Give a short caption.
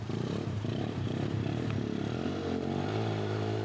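Small pit bike engines ridden off-road, the revs rising and falling as the throttle is worked.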